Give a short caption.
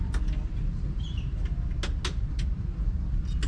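Steady low hum of shipboard air-handling machinery.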